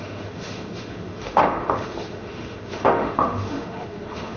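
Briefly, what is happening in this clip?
Pizza dough being mixed by hand in a bowl: soft working sounds.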